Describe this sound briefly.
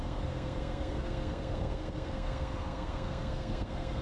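A Keeway K-Light 125's small V-twin engine running under way at about 35 to 40 mph.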